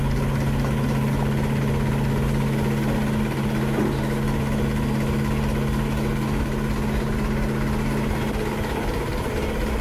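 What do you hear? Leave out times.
Milking parlor machinery, the vacuum pump and milking equipment, running with a steady low mechanical hum.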